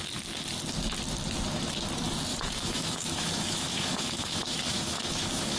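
Minced garlic and chopped chicken thigh sizzling in rendered chicken fat in a non-stick pan over high heat: a steady frying hiss with scattered small pops and crackles.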